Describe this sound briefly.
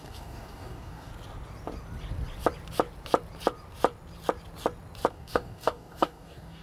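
Kitchen knife chopping Asian pear and apple on a cutting board.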